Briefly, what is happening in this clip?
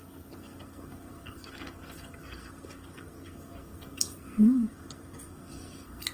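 Soft chewing of ramen noodles, with a few light clicks of wooden chopsticks and a spoon against a ceramic bowl.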